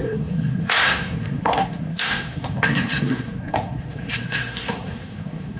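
Sharp plastic clicks and knocks as yogurt pots are snapped apart from their multipack and set down on a plate, the loudest about half a second in and again about two seconds in.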